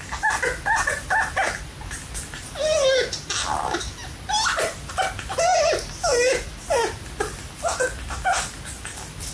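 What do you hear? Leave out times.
Senegal parrot making soft, whimper-like squeaks and short chirps, a rapid string of small calls throughout, mixed with short sharp clicks.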